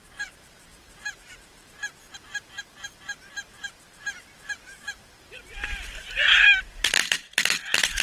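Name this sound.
goose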